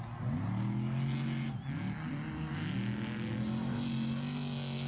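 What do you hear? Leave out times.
Off-road racing engines of a Class 1 buggy and a trophy truck running hard on a dirt course. The pitch drops and climbs again several times as the throttle lifts and gears change.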